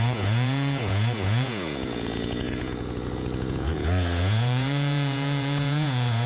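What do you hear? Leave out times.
Two-stroke gas chainsaw cutting through a standing tree trunk on the felling back cut.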